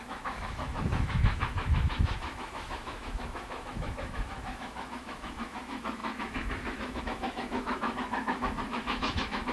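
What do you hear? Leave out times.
Harz narrow-gauge steam locomotive working toward the listener, its rapid rhythmic exhaust chuffs growing steadily louder as it draws nearer, with a few low rumbles.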